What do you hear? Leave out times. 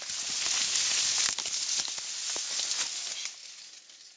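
Dry sugar cane leaves rustling and crackling as people push through a cane block at a run, with a few sharp snaps of stalks.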